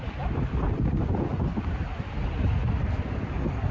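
Strong wind buffeting the microphone, a loud irregular low rumble that gusts up and down.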